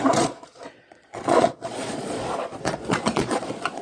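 Utility knife slitting the packing tape on a cardboard shipping box in short scratchy strokes, then the cardboard flaps pried and pulled open, with a few sharp clicks about three seconds in.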